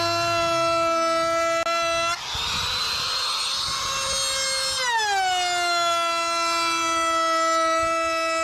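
A high-speed electric motor runs with a steady whine. About two and a half seconds in, the whine gives way to a rushing hiss, and a couple of seconds later it comes back, sliding down in pitch and settling again.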